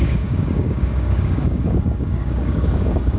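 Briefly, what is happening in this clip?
Motor vehicle on the road, a dense, uneven low rumble that comes in abruptly.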